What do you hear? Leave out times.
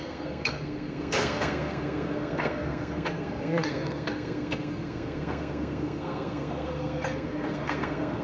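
Irregular sharp metallic clinks and knocks from a heavy-truck Eaton Fuller transmission's input shaft and bearing as they are worked back and forth into the case to seat the bearing, over a steady hum.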